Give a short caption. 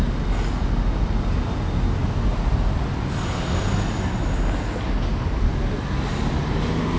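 A rail vehicle rolling past with a steady low rumble.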